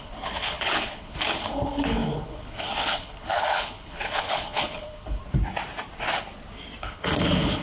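Small kitchen knife peeling the skin off a raw eggplant: a run of short, irregular scraping strokes.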